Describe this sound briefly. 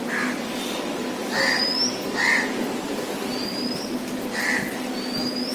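Birds calling in trees.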